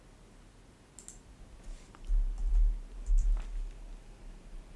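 A few faint, sharp computer mouse and keyboard clicks, spaced irregularly, with a low rumble about halfway through.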